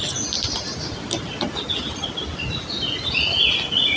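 Woodland birds singing: short, high chirping phrases that grow busier toward the end, with a few faint sharp clicks in the first couple of seconds.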